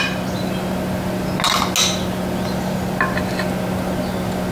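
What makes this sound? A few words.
kitchenware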